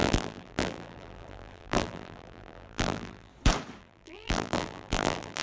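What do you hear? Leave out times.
Backyard fireworks going off.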